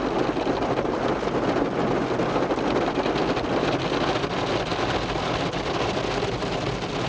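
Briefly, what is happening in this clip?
Automatic car wash heard from inside the car's cabin: water spraying and rotating wash brushes scrubbing over the windshield and body, a loud, steady wash of noise.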